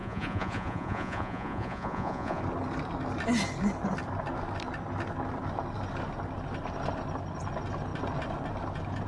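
Car driving slowly along a dirt road, heard from inside the cabin: a steady low engine hum and tyre noise, with scattered clicks and rattles throughout.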